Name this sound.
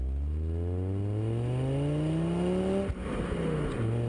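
car exhaust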